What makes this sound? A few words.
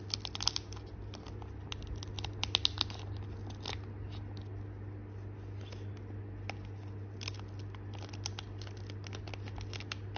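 foil wrapper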